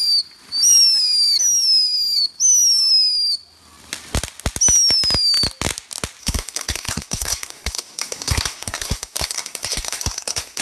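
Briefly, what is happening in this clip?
Ground fountain firework whistling and crackling.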